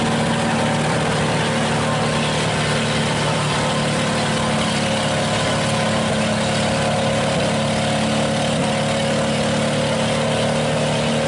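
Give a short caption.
Mud truck's engine running under load as the truck churns slowly through deep mud, holding a steady note.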